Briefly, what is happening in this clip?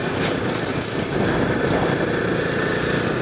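Bajaj Dominar 250's single-cylinder engine being ridden along a rough dirt track.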